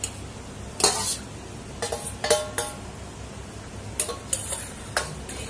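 Metal ladle and lid clinking and knocking against a metal kadai of simmering curry: about half a dozen sharp clanks, some ringing briefly, over a steady low background hum.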